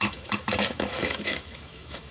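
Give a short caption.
Small clicks and scratches of hand-handling: copper wires being twisted together by hand at the terminals of a plastic switchboard, with light knocks of the screwdriver and board.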